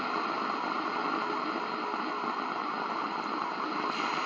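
Shortwave static: a steady hiss from the C.Crane CCRadio SW's speaker, tuned to about 4985 kHz during a band scan with no clear station coming through.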